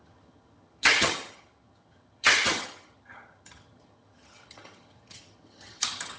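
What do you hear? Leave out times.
Staple gun firing staples through convertible-top fabric into the tack strip.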